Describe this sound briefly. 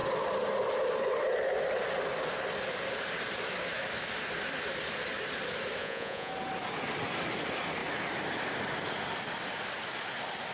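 O-gauge three-rail model trains running on the layout: a steady rolling rumble of wheels on metal track, with clicking at the rail joints.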